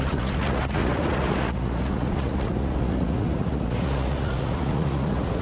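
Wind buffeting the microphone of a handlebar camera on an electric bike riding at high speed: a steady, heavy rushing rumble.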